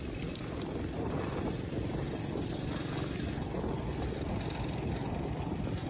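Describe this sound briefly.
Steady wind rumble on the microphone of a moving bicycle, mixed with street traffic noise.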